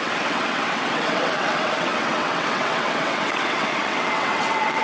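Steady outdoor background noise with faint, indistinct voices.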